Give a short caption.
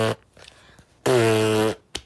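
Four separate fart-like low buzzing noises, each on one steady low pitch.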